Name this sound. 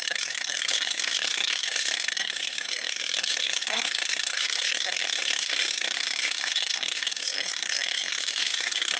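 ratchet rattle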